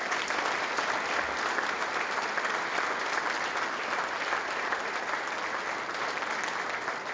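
Audience applauding, a dense, steady clapping from a crowd.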